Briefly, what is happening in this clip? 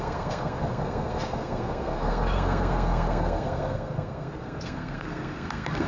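Street traffic running past steadily, motor vehicles rumbling by.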